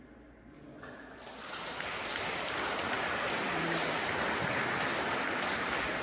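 A crowd applauding, building up over the first two seconds and then holding steady.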